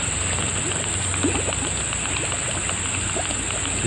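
Steady high-pitched insect chorus, with faint scattered ticks and small splashes as a snakehead topwater lure is worked across the creek surface.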